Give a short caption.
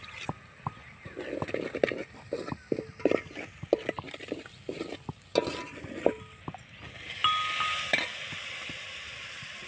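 A steel ladle stirring masala in a metal cooking pot, knocking and scraping against the pot again and again with short metallic rings.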